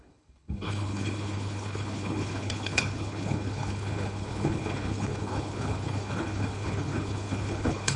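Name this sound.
washing machine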